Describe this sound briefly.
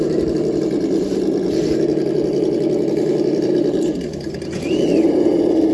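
Electric motor and geared drivetrain of a Traxxas TRX-4 RC crawler truck whining as it creeps along, the pitch wavering up and down with the throttle.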